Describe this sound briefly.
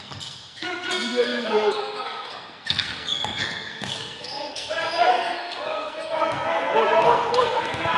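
Basketball game play in a gymnasium: a ball bouncing repeatedly on the hardwood floor under indistinct shouting from players and spectators, echoing in the hall.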